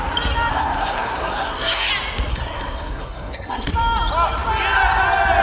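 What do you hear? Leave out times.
Basketball dribbled on a hardwood gym floor, with players' voices calling out across the court.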